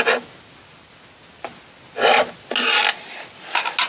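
A thin stick scraping inside the nozzle of a plastic glue bottle, in four or so short bursts, most of them a few seconds in.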